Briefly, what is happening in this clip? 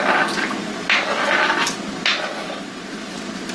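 Kitchen knife scraping sliced raw onion off a cutting board into a bowl of marinade, with several sharp taps and clinks of the knife on board and bowl.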